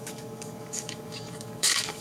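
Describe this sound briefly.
Pokémon promo card pack wrapper being torn open.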